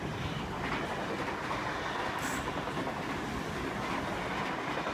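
Sydney Trains V-set double-deck electric train passing through on the track beside the platform: a loud steady rumble of wheels on rail, with occasional clicks. A brief high squeal comes about two and a half seconds in.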